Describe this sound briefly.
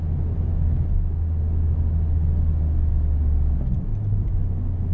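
Honda Civic Type R EP3 with an HKS exhaust line, heard from inside the cabin while driving.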